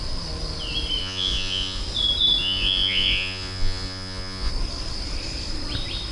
Hualong Ln., Yuchi Township, Nantou County - Birds singing
Birds singing, in the woods, dog